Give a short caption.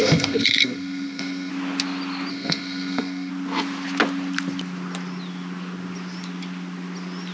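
A boat motor running steadily at trolling speed, a constant low hum.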